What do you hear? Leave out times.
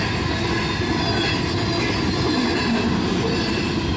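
Intermodal freight train's cars rolling steadily past over a grade crossing: a continuous rumble of steel wheels on rail, with a faint, wavering high squeal of wheels.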